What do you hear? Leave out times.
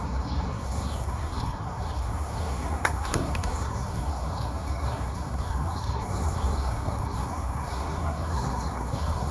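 Outdoor ambience: a steady low rumble under a continuous fine insect pulsing, with a few short bird calls and a couple of faint knocks.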